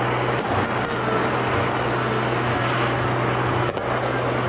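A steady low engine hum runs under a dense wash of noise. A few faint pops from distant fireworks come about half a second in and twice near the end.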